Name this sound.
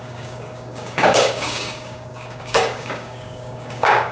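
sump pump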